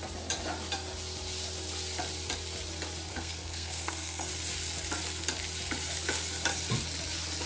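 Baby carrots sizzling as they sauté in a skillet over a gas flame, stirred with a wooden spatula that knocks and scrapes against the pan now and then, one sharper knock about six and a half seconds in.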